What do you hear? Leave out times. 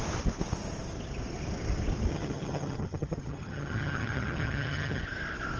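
Onboard sound of a Sodi RT8 rental kart at racing speed: its four-stroke engine running under load, with wind buffeting the microphone. A high whine comes and goes several times.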